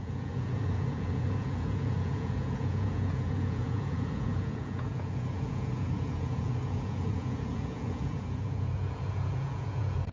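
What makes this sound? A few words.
hum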